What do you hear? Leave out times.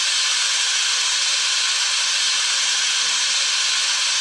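Steam-hiss effect from a model steam locomotive's DCC sound decoder (Zimo MX644D with Mr Soundguy sound), played through its small 23 mm speaker while the engine stands.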